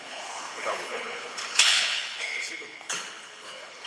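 Two metallic clanks from a cable crossover machine as a set of cable pullovers ends at failure and the bar and weight stack come to rest: a loud ringing clank just before the midpoint, then a lighter one about a second later. Before the clanks there is a strained grunt from the lifter.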